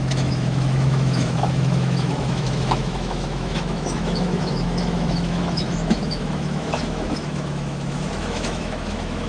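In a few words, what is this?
jeep engine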